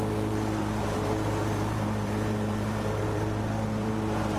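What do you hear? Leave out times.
Lawn mower engine running steadily while mowing: a constant low hum with a slow, regular pulsing in its higher tones.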